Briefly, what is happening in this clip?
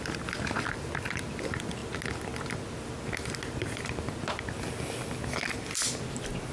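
Camera handling noise.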